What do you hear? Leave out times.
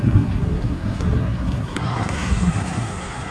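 Wind buffeting the camera's microphone: an uneven low rumble.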